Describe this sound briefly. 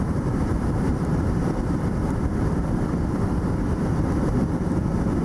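Steady low cabin roar of a Boeing 757-200 on final approach with flaps extended: engine noise and airflow over the fuselage, heard from inside the cabin at a window seat behind the wing.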